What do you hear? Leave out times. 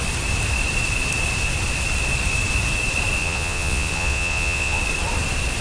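Chorus of crickets trilling in one continuous high-pitched note, over a low rumble and a faint hiss of rain.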